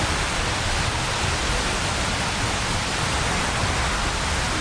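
Water pouring down a tall water-wall fountain into its pool, heard close up: a loud, steady rush of falling water.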